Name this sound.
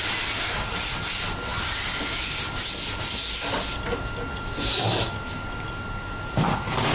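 chalk on blackboard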